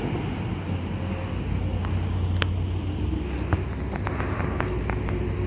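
Small birds chirping in short, quick clusters of high notes over a steady low rumble, with a few sharp clicks.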